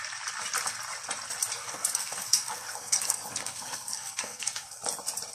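Beaten egg frying in hot oil in a pan: a steady sizzle with many small crackling pops.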